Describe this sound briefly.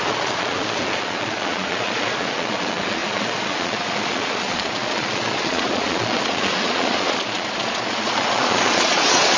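Model trains running on the layout's track: a steady rumble of wheels and motors with clicking over the rail joints and a few faint high squeaks.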